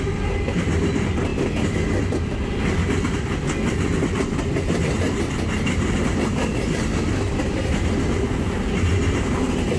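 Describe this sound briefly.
Coal train's freight cars rolling past close by: a steady rumble of steel wheels on rail with a continual clickety-clack of wheels over rail joints, and a thin steady ringing tone.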